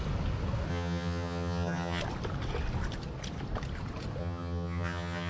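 Small portable engine-driven water pump running steadily as it drains a tide pool, with a few short splashes and knocks from hands moving stones in the shallow water.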